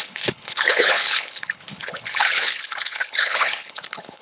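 Water splashing and trickling out of a drain into a ditch, in irregular surges, with dry grass stems rustling close by as a hand pushes through them.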